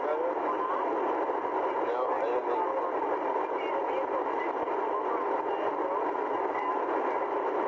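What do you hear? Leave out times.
Steady, loud hiss from a police car's back-seat camera recording, with faint, unintelligible speech underneath.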